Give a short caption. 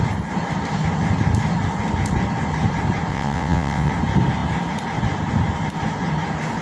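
Steady mechanical drone with a constant hum, unchanging throughout.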